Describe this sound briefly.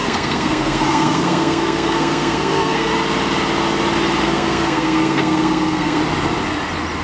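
Faun F2000C wheel loader's diesel engine working, its pitch rising and falling as it digs sand, lifts the bucket and tips the load into a dump truck.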